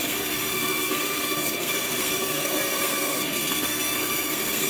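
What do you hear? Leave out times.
Bandsaw running steadily while its blade takes short back-and-forth nibbling cuts into plywood, clearing out waste wood.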